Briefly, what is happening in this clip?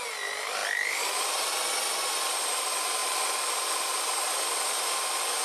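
Corded Black & Decker electric drill running, driving the lathe spindle for cross-drilling.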